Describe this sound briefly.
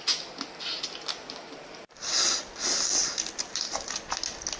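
Close-up eating sounds from cooked prawns and spiny lobster: shells cracking and being peeled by hand, with sucking and chewing, heard as a continuous run of sharp clicks and crunches.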